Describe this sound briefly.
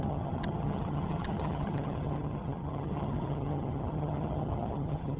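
Wind rushing over the microphone of a mountain bike descending fast on a dirt trail, mixed with the rumble of the tyres on dirt, with a few sharp clicks and rattles from the bike.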